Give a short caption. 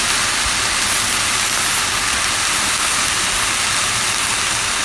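Steady sizzling hiss from whole boiled potatoes cooking in a pot.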